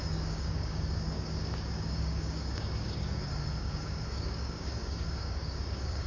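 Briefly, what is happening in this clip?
Insect chorus.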